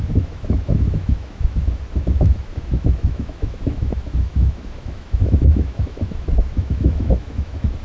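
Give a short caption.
Muffled underwater sound from a GoPro inside a submerged pinfish trap: irregular low thumps and rumbles of moving water, with sharper clicks now and then.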